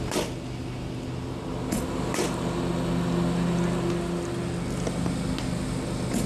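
Softball bat hitting pitched softballs: three swings, each heard as two sharp cracks about half a second apart, over a steady low hum.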